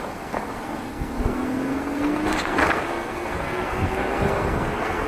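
A bicycle ridden over a wet street, heard from the handlebars as a steady rush of wind and tyre noise. A sharp knock comes about halfway through, a few low thumps follow near the end, and a faint tone slowly rises in pitch beneath them.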